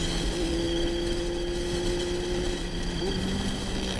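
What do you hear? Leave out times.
Kawasaki Z900 inline-four with a full aftermarket exhaust, cruising on the highway with wind buffeting the microphone.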